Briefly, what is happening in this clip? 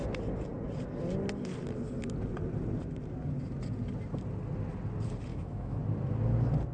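Car engine and road noise heard inside the cabin of a moving car: a steady low rumble whose engine note shifts up and down with the speed. A few light clicks come through.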